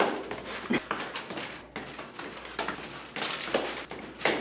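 Footsteps coming down stairs in an echoing stairwell, about one step every three-quarters of a second.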